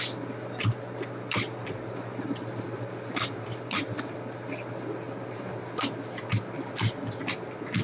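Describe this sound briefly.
Baseball trading cards being flipped through by hand, each card snapping off the stack: irregular sharp clicks.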